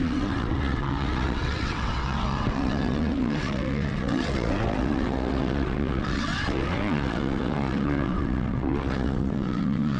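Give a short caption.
Dirtbikes racing on a motocross track, the engine pitch rising and falling again and again as the bikes rev through corners and straights over a dense low rumble.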